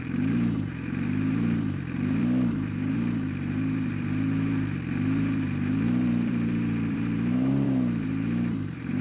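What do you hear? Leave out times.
Toyota 3L 2.8-litre four-cylinder diesel engine idling.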